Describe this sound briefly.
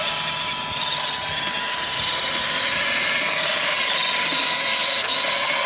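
Electric drive motor and gearbox of a radio-controlled Pegaso 1086 model truck running as it drives, a steady mechanical whine with a few fixed tones.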